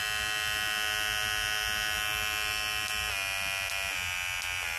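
Dermapen Pro electric microneedling pen's motor running with a steady high-pitched buzz. Near the end there are three sharp clicks, and the buzz drops in pitch in two steps.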